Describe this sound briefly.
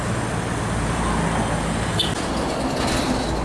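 Steady expressway traffic noise with the low drone of heavy diesel trucks running past.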